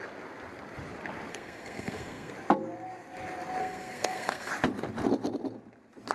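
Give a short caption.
Ice hockey play: skate blades scraping and carving the ice.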